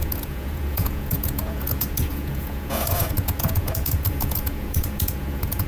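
Chromebook keyboard being typed on: irregular key clicks, with a quicker run of keystrokes about three seconds in.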